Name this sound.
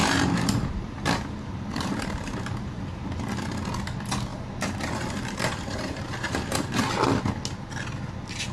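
spinning top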